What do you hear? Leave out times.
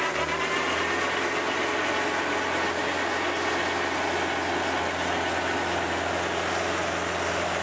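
Tractor engine and a Valentini Skorpion mulcher's rotor running steadily while shredding brush and tall grass.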